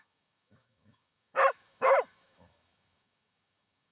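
A dog barking twice in quick succession, two short, sharp barks about half a second apart midway through.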